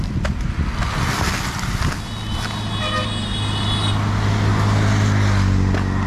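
Street traffic: a motor vehicle engine running close by with a steady low hum that grows louder midway. A high steady tone, like a horn, sounds for about two seconds, starting around two seconds in.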